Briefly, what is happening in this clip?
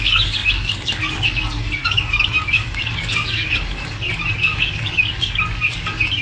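A flock of birds chirping densely and without a break, over a steady low hum, with three louder brief sounds.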